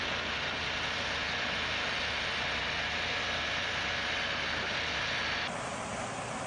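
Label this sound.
tractor engine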